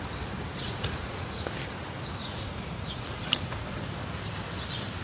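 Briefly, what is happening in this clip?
Many short, high chirps from small animals in the background.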